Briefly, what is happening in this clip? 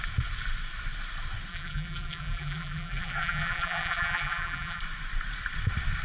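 Underwater ambience picked up by a camera in its housing: a steady hiss with scattered faint clicks, and a few dull low thumps.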